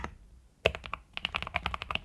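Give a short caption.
INFI75 mechanical keyboard with MMD Cream linear switches and Domikey+GLOVE Aventurer keycaps being typed on in fast runs of keystrokes, broken by short pauses.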